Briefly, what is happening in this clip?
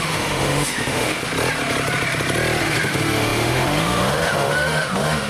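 Trials motorcycle engines revving up and down in short bursts as the riders climb over rocks.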